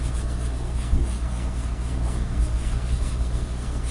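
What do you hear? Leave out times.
Graphite pencil shading on paper: rapid, repeated scratchy strokes over a steady low hum.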